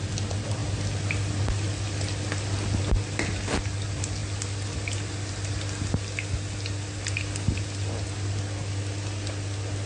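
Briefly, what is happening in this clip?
Sweet corn patties shallow-frying in hot oil in a pan.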